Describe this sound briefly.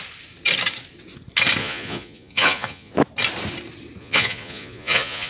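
Hacking through brush with a hand-swung blade or tool.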